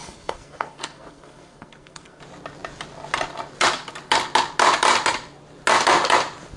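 A stainless steel potato ricer clacking against a metal sheet pan as its handle is opened and worked. There are faint scattered clicks at first, then two quick runs of sharp metallic clacks in the second half.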